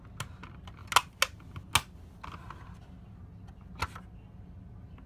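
Sharp clicks and taps of a model toy car being handled in the hand, its hinged parts and body knocking. A quick run of clicks in the first two seconds and one more about four seconds in.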